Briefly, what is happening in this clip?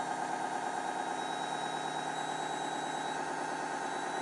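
Hotpoint First Edition FEW12 washing machine drum spinning with a loud, steady rumbling noise from its badly worn, failing drum bearings.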